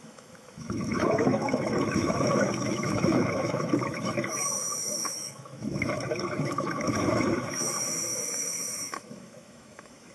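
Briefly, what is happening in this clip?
Scuba diver breathing underwater through a regulator, heard through a camera's underwater housing. There are four long bursts of bubbling from the exhaled air, each with a short high hiss, and quieter gaps between the breaths.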